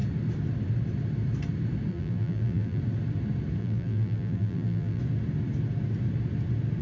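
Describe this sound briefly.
Steady cabin noise inside a Boeing 787-8 airliner on descent, heard at a window seat. It is a loud, even, deep rumble of engine and airflow noise.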